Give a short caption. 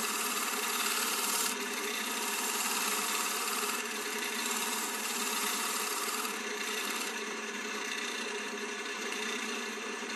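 Wood lathe running with a turning tool cutting the spinning Western red cedar blank: a scraping, hissing cut that comes and goes in stretches over the lathe's steady motor hum.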